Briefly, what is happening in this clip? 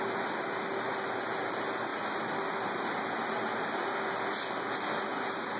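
Steady din of a sawmill head rig's machinery running, with a constant hum under it and a few brief clatters of the carriage and log handling.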